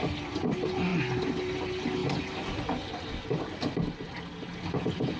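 Water rushing in around a boat's propeller shaft through the stern tube while the shaft seal is off, with sharp metal clinks and knocks of tools. A steady hum runs through the first half and stops a little before the middle.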